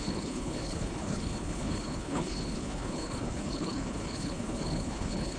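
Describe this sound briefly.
A cricket chirping in a regular rhythm of short, evenly spaced high chirps, over a faint steady hiss.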